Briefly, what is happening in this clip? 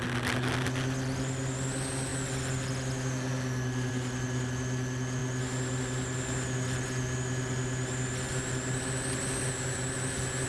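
Electric motor and propeller of a Multiplex Moviestar RC plane, heard close up from the camera on board.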